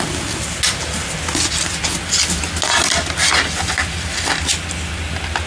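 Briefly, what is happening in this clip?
A plastic DVD case and disc being handled.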